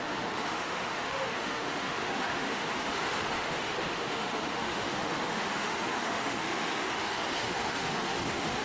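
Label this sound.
ocean waves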